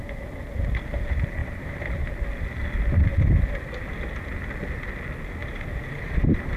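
Wind rumbling on a small action camera's microphone, with a few dull low thumps near the middle and the end, over a faint steady high whine.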